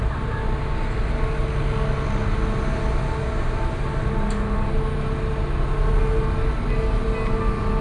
Lequn 3rd Rd., Taipei City - Environmental sounds on the street
Environmental sounds on the street, Traffic Sound
Please turn up the volume
Binaural recordings, Zoom H4n+ Soundman OKM II